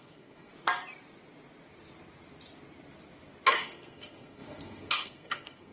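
Metal utensils knocking against a metal wok, about four separate clinks with a short ring, as pieces of chicken in broth are turned.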